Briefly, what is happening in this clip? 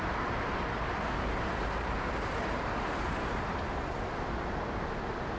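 Steady road traffic noise with a low rumble, with no single event standing out.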